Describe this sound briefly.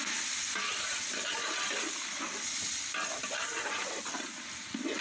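Onions, tomatoes, green chillies and whole spices sizzling as they fry in oil in a large metal pot, stirred with a metal spoon.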